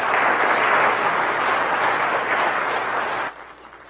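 Congregation applauding: dense clapping from a seated crowd that drops off sharply about three seconds in.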